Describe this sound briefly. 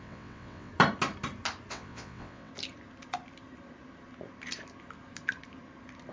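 Eggshells cracking and small taps against an enamel basin as eggs are broken into flour.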